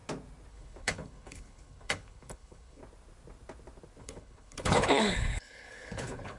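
Locking pliers gripping and pulling a red automotive wire whose double-pass solder joint is clamped in a bench vise, in a pull test of the joint. Scattered small clicks and creaks, with a louder drawn-out sound falling in pitch about four and a half seconds in.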